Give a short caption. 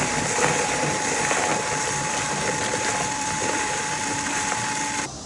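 Whole coffee beans rattling into a small electric coffee grinder.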